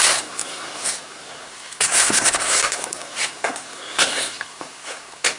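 Handling noise of a seized vintage Homelite Model 500 chainsaw being turned over and set down on a wooden workbench by gloved hands: a rub at the start, then, from about one and a half seconds in, a cluster of short knocks and scrapes of the saw's metal on the bench, and a few light clicks near the end.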